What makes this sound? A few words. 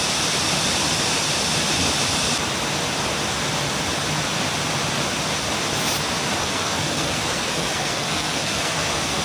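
ambient noise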